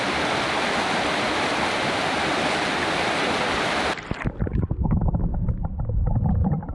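Rushing river rapids, a steady even hiss of fast water over rocks. About four seconds in it switches abruptly to the muffled, uneven low burble of the current heard underwater.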